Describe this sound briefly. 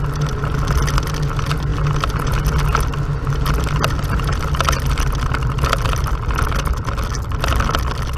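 Off-road vehicle engine running steadily under way, with bumps and rattles from riding over a dirt track.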